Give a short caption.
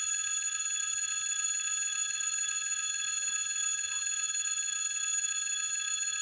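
Railroad crossing warning bell ringing continuously and steadily while the crossing signals flash.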